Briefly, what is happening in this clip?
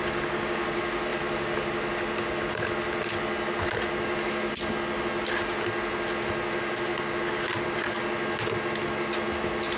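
Scattered small clicks and taps of a screwdriver turning out the case screws of a rugged handheld GPS unit, with the unit being handled, over a steady faint hum.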